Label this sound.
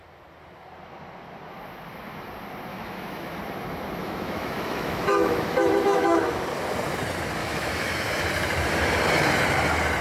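train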